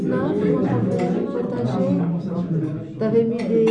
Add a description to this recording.
In a restaurant, called "comme chez vous", which means you're "like at home".